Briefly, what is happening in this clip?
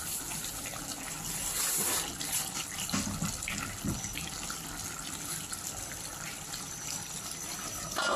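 A pot of eel curry simmering on a gas stove burner, giving a steady watery hiss.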